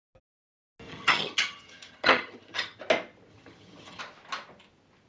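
A folding wheelchair being handled: irregular light clicks and knocks, some with a short metallic ring, starting about a second in.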